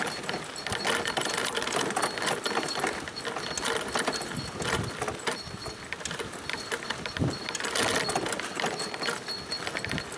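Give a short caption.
Metal Sacco dog cart rattling and jangling as it rolls over a sandy gravel road behind a pulling dog, with a constant clatter of small clicks and wheel crunch.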